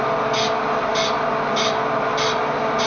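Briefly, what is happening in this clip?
Metal lathe taking a heavy carbide cut on a gray cast iron piston casting.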